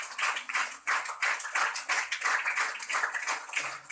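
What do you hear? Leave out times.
A large group clapping continuously in a steady, fast, even beat of hand claps.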